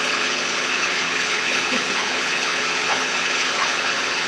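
Steady hiss of background noise with a faint hum, without any distinct event.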